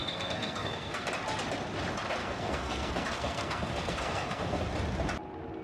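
River King Mine Train roller coaster running along its track, its wheels clattering and rattling in a dense run of clicks, with a high squeal in the first second. The sound cuts off abruptly about five and a half seconds in, leaving a quieter sound with a few steady held tones.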